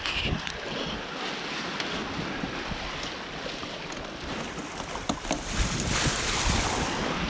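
Wind buffeting the microphone over water washing along a sailing yacht under way downwind, with a few short knocks and a louder rush of wash about five and a half seconds in.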